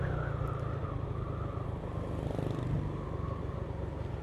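Low, steady engine hum and road noise of a vehicle cruising along a road.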